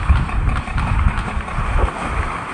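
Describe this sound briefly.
Low rumbling buffeting on a body-worn camera's microphone as the wearer moves through tall weeds, over a steady hiss.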